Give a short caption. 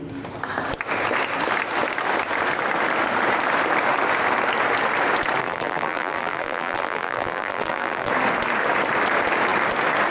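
Audience applauding.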